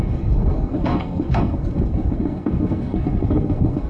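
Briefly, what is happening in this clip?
Summer toboggan sled running down its track, with a steady rumbling hum from the wheels and a rapid, irregular clacking as it passes over track joints.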